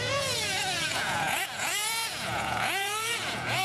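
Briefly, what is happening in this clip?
Two-stroke .21 nitro glow engine of a 1/8-scale Losi RC buggy revving hard and backing off over and over as it races.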